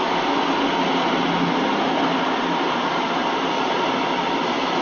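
Freight train of container and tank-container flat wagons passing at speed: a steady rolling noise of wheels on rails, with a faint steady whine above it.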